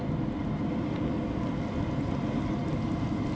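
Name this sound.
deep frying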